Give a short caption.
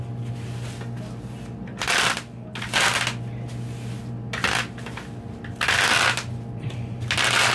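Bubble wrap popping under a white tube rolled across it.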